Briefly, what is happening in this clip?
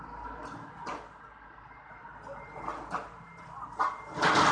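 A forklift's engine runs steadily while it handles a bundle of hollow steel tubing, with a few short knocks.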